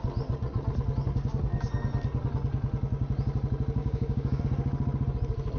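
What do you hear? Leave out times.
Motorcycle engine running while the bike is ridden, with a rapid, even pulsing beat.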